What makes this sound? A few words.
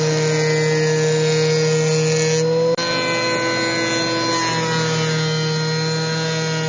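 planer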